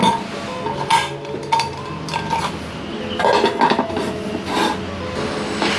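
Metal camping pot and lid clinking and knocking as they are handled, about seven sharp clinks with a brief ring. Near the end a hiss begins as the stove's gas valve is opened.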